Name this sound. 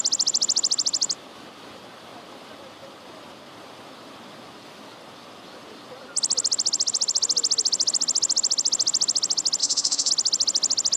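grasshopper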